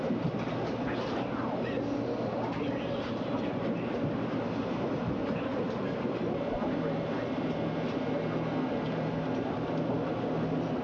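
Steady machine-room noise from a television station's equipment racks and reel-to-reel videotape machines: a loud, even whir of cooling fans and running machinery with a faint low hum.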